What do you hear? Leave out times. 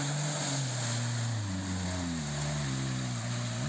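Off-road 4x4 engines revving hard through deep mud, the pitch rising and falling again and again, across several edited shots that change abruptly.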